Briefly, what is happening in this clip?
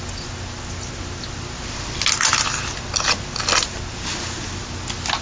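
Light clicks and taps of small plastic and glass makeup containers being handled.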